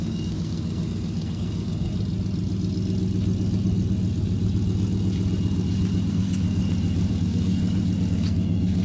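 Supercharged 5.7 L Hemi V8 of a 2008 Dodge Ram 1500, with a ProCharger, long-tube headers and Magnaflow dual exhaust with an H-pipe, idling at the tailpipe. It is a low, steady, even idle with no revving.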